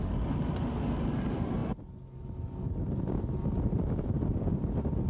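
Bass boat running at speed: the outboard motor's steady drone mixed with rushing wind on the microphone. The level drops sharply about two seconds in and builds back up within a second.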